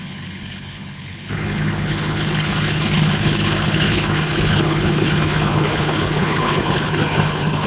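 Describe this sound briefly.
Diesel tractor engine running steadily under load while pulling a 7x7 disc harrow through field stubble.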